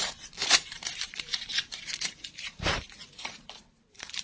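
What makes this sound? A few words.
candy wrapper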